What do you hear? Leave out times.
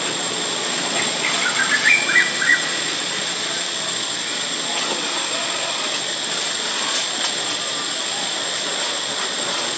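Forest ambience: a steady high insect drone.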